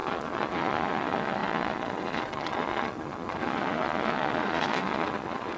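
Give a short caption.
Brazing torch flame hissing steadily as it heats a tractor clutch rod to build up a worn pin hole with braze, with a few brief dips in level.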